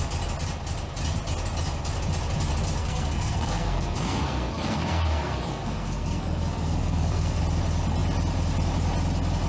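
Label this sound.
car engine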